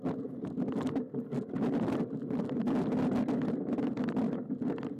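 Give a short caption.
Steady loud rumble and wind buffeting on the microphone of a camera carried on a bicycle riding a dirt trail, with rattles and jolts from the rough ground.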